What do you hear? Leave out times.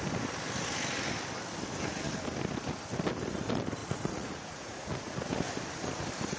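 Steady traffic noise heard from the pillion seat of a moving motorcycle taxi: the bike's own engine mixed with the scooters and cars around it.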